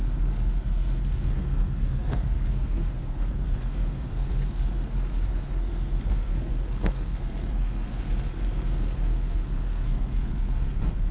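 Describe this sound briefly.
Car driving on a rain-soaked road: a steady low rumble of engine and tyres, with scattered sharp taps.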